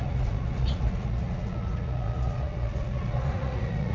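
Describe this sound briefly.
Volvo B9TL double-decker bus on the move, heard from inside the lower deck: its engine drones steadily, the pitch stepping up and down now and then as it speeds up and changes gear. A few light clicks and rattles come through over it.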